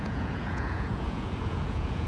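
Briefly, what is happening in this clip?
Wind buffeting the microphone over a steady low rumble of highway traffic.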